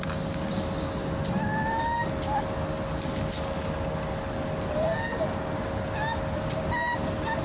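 Bush dogs giving short, high squeaky contact calls, several in a row from about one and a half seconds in, over a steady faint hum.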